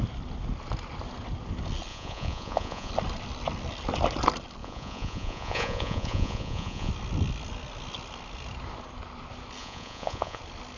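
Mountain bike rolling down a dirt singletrack: wind buffets the camera microphone and the tyres rumble over the ground. Sharp clicks and rattles from the bike come over bumps, thickest about three and a half to four and a half seconds in.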